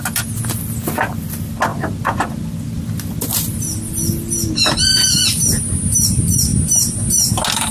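A bird chirping a quick run of repeated high notes about four and a half seconds in, then fainter chirps, over scattered faint clicks and taps of hands and small hardware working at a truck's sheet-metal fender, the sharpest tap near the end.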